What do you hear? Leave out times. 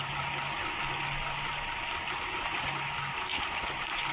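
Steady rushing hiss.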